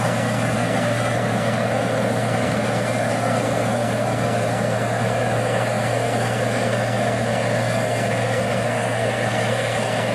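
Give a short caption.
Gleaner R60 combine's diesel engine running steadily with a constant low hum.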